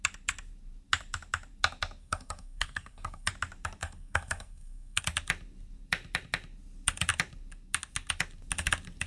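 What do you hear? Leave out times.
Keychron C1 H1 mechanical keyboard with pre-lubed Gateron Red linear switches being typed on after a foam-dampening and lube mod: an irregular run of muted keystrokes, some in quick flurries.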